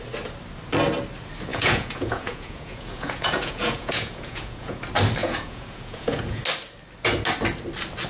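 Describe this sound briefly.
Scattered small clicks, taps and clatters of a steel tape measure and the paper gauge being handled and set on a wooden board shear bed.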